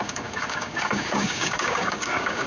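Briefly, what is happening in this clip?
A dog panting in quick breaths, mixed with small clicks and taps of battery cable lugs and terminal hardware being handled and finger-tightened.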